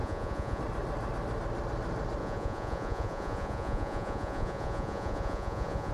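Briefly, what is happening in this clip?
Scania 143M's V8 diesel engine running steadily at a constant speed, powering the loader crane's hydraulics while the cabin is being lifted and set down.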